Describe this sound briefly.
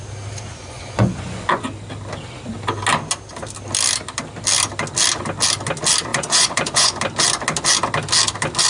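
Hand ratchet wrench clicking in quick back-and-forth strokes as a nut or bolt is tightened, in runs of clicks with short pauses.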